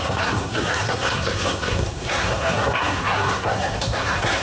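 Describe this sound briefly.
Boxer dog panting rapidly and steadily, faint.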